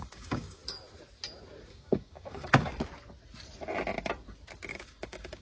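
Hands fastening a tie-down strap under the edge of a hard-shell rooftop tent: scattered small clicks and taps of strap and fitting being handled, with two sharper clicks about two seconds in.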